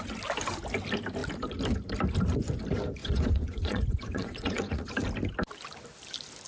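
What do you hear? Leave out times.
Canoe paddling: paddle strokes in the lake water, with drips and trickles off the blade.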